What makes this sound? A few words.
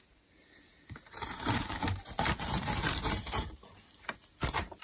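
masking tape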